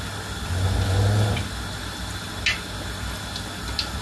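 Battered fish frying in hot oil in a pan: a faint steady sizzle with a few sharp pops. A low rumble comes in about a second in.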